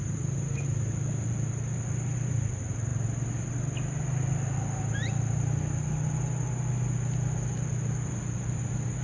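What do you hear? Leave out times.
Steady high shrill of insects.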